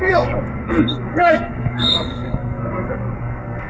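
Mostly speech: a man's short shout of "come on" and scattered calls of players and spectators at a youth soccer game, over a faint steady low hum.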